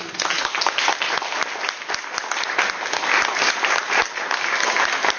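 Audience applauding, starting abruptly and continuing steadily.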